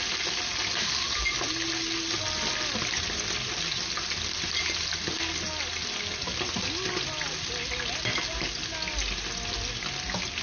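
Meat pieces sizzling in hot oil in a frying pan: a steady hiss with many small crackles and pops. There are occasional clinks of a slotted metal spatula as pieces are lifted out of the pan.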